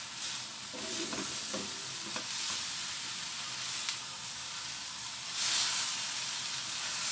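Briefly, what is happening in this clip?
Cabbage, mushrooms and other vegetables sizzling in a hot wok as a spatula stirs and tosses them.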